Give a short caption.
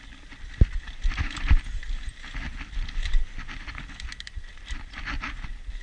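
Mountain bike rolling along a dirt singletrack trail: tyre noise over the ground, with frequent irregular knocks and rattles as it goes over bumps.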